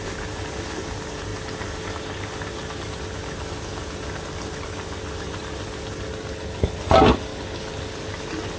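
Semolina-coated breadfruit slices deep-frying in hot oil in a kadai: a steady sizzling hiss. One sharp knock stands out about seven seconds in.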